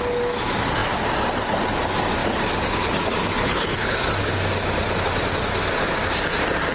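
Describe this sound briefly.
Diesel engines of rear-loader garbage trucks running as they drive past on a city street, along with passing traffic.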